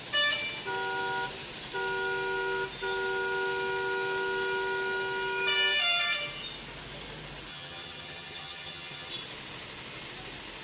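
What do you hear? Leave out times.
Vehicle horns honking in street traffic over a steady hum of street noise.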